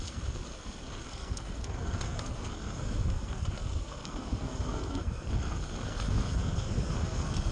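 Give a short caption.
Mountain bike rolling fast down a dirt downhill trail: wind rushing over the action camera's microphone and tyre rumble on the dirt and gravel, with scattered rattling clicks from the bike.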